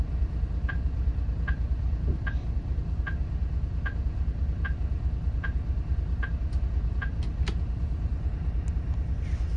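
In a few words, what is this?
turn signal flasher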